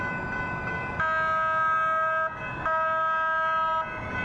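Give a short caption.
Railroad crossing signal bells ringing steadily while a light-rail trolley comes through.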